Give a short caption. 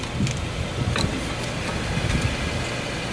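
A 1974 Ford F100's rear drum brake being taken apart by hand: brake spring pliers and the steel shoes, return springs and hardware give irregular metal clicks and clinks as the shoes come off the backing plate.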